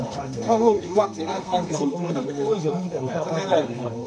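Speech only: a man talking continuously, with no other sound standing out.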